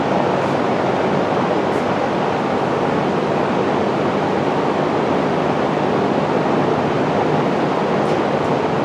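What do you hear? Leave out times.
A shop fan running: a steady, loud rushing noise.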